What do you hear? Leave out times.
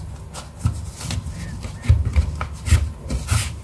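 Hands working a large-eye needle and T-shirt yarn through a crocheted circle to weave in the yarn tail.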